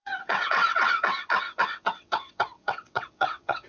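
A man laughing: a long run of quick, breathy bursts, about four a second.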